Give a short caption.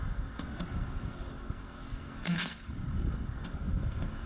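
Pneumatic framing nailer firing nails through OSB subfloor sheathing into the joists.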